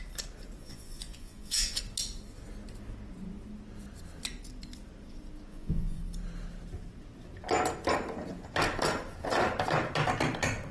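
Hard plastic parts of a Ubiquiti NanoBeam mount clicking and knocking together as the locking collar is fitted over the ball joint: a couple of sharp clicks about one and a half seconds in, then a quick run of clicks and rattles in the last few seconds.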